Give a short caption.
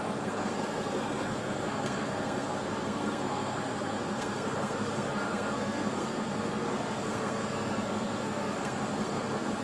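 A fishing boat's engine running steadily, an even hum that does not change, with a few faint ticks.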